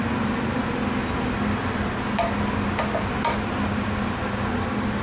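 A utensil clinking against a skillet and ceramic dish as sautéed mushrooms are served onto polenta, with two sharp clinks about a second apart near the middle, over a steady low hum.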